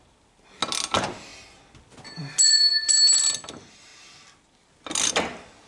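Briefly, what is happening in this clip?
Manual A/C hose crimper being screwed down to crimp a fitting onto an A/C hose: irregular ratchet clicks and metal-on-metal strokes as the forcing screw is turned.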